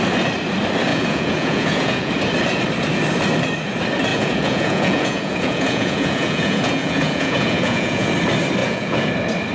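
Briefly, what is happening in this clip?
Freight train of covered sliding-wall wagons rolling past close by: a steady loud rumble of wheels on rail with clatter from the wheels. A thin, high squeal from the wheels runs over it.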